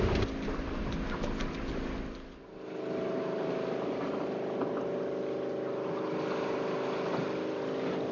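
A metal spoon scraping and clinking in a ceramic bowl. About two and a half seconds in it gives way to a steady mechanical hum of several even tones inside a sailboat's cabin, over a soft wash of water and wind, ending shortly before the close.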